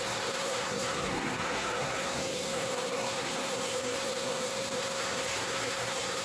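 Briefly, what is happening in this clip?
Forced-air dog dryer at a self-service dog-wash tub blowing steadily: a rush of air with a steady motor whine, played over a wet dog's coat.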